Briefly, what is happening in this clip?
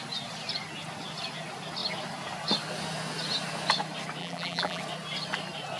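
Birds chirping: many short, high chirps scattered through.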